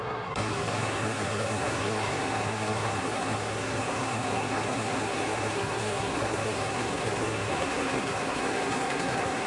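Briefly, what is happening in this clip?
Fendt Ideal 7T combine harvester running steadily, its engine and machinery giving a loud, even hum over a wide hiss.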